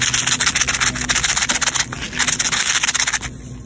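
Shopping cart rattling as it is pushed over the hard store floor: a fast, dense clatter that stops suddenly about three and a half seconds in.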